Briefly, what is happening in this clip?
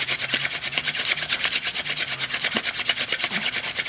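Wooden hand-drill spindle spun fast between the palms in a wooden fireboard for a friction fire.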